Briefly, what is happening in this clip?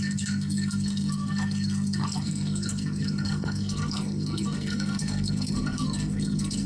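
Aquarium filter humming steadily, with water dripping and trickling into the tank.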